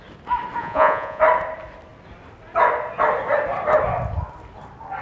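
A dog barking several times, in two bouts of short barks.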